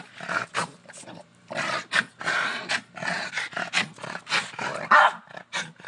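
Boston terrier barking and growling in a quick, irregular string of short bursts.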